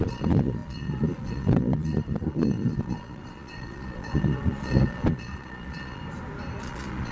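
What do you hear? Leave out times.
Busy outdoor background of distant voices and wind.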